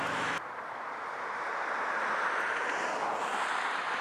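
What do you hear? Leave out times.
Steady traffic noise from nearby roads.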